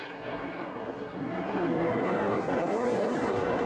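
Steady trackside drone of engine and ambient noise with no clear single event, growing louder over the first couple of seconds.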